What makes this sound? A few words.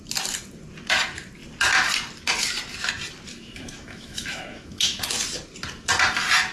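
spoon on plate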